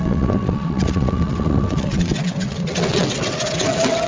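Engine and road noise of a moving vehicle heard from on board, a steady low rumble with clatter and wind on the microphone; it cuts off suddenly near the end.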